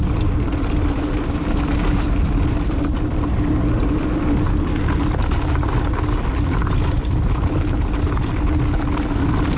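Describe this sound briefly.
Mountain bike descending a rough, dry dirt trail at speed: wind rushing over the microphone, with the tyres and bike clattering over braking bumps and a steady hum.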